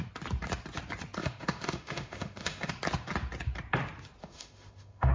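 A deck of tarot cards shuffled by hand: a quick run of soft flicking clicks for about four seconds, then two knocks, the louder one near the end, as the deck or a card is knocked against the table.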